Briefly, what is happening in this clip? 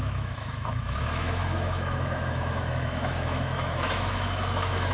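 Diesel engine of a Case 580 Super K backhoe loader running hard as the front bucket shoves through brush, its note shifting with the load.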